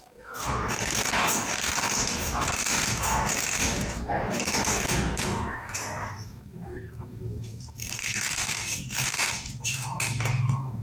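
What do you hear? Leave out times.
A small metal blade scraping along a slate pencil, a dry rasping scrape made in quick strokes.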